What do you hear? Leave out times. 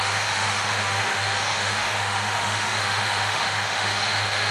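Claas Cougar 1400 self-propelled mower running steadily under load as it mows grass: an even, low diesel engine hum with the dense whir of its mowing units over it.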